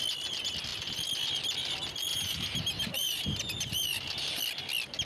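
A colony of seabirds calling overhead: many high, repeated calls, several overlapping at once, over a low rumble.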